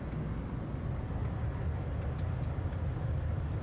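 DAF lorry on the move, heard inside the cab: a steady low engine drone mixed with tyre and road noise.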